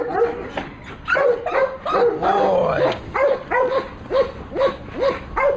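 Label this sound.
puppy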